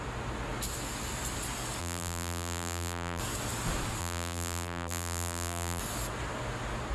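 Aerosol spray can hissing in three bursts with short breaks between them, over a steady low shop hum.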